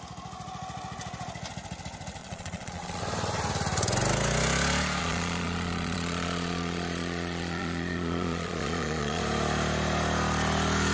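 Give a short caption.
Gilson go-kart's small gasoline engine running under way, revving up and easing off several times.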